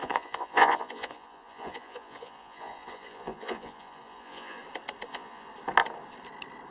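Handling noise of a camera being set in place and adjusted: scattered clicks, knocks and rustles, loudest in a cluster about half a second to a second in and a single sharp knock near six seconds in.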